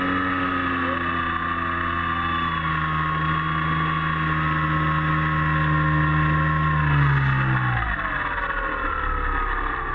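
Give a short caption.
Model airplane's motor and propeller running in flight with a steady whine.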